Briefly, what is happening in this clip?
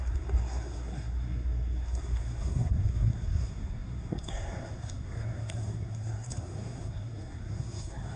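Hands digging in garden soil and wood-chip mulch and tugging at a deep plant root: soft scraping and crumbling of dirt with scattered small clicks and crackles, over a steady low rumble.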